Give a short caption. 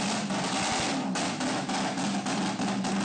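Mazda 12A peripheral-port rotary engine in a Datsun 1600 starting up and running very loud, its first start since the engine conversion.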